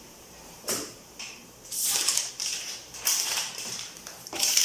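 Plastic face-mask packets crinkling and rustling as they are handled and lifted off a table, in four short bursts about a second apart.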